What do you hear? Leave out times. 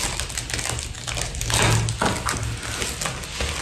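Small clear plastic bag crinkling in the hands as its sealed top is picked at to open it.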